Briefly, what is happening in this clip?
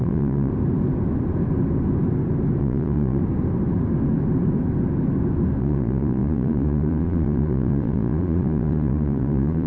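Steady engine and rushing-air noise inside the cabin of a Boeing 737 MAX 8 in flight, from its CFM LEAP-1B turbofans, mostly a deep rumble with a faint steady tone above it.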